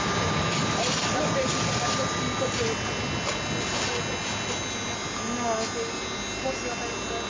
a lamp post spreading glitchy noise. kids talking, trafic
Poznań, Poland, 21 December 2012